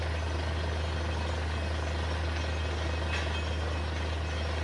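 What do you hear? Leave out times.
Heavy engine of a borewell drilling rig running steadily at constant speed, with a deep, unchanging hum under a dense mechanical noise.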